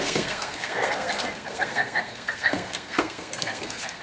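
Two dogs play-wrestling: soft, short whines and grumbles with claws clicking on a tiled floor.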